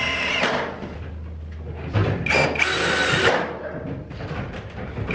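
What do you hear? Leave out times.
Cordless drill driving screws into galvanized steel drywall studs and floor track.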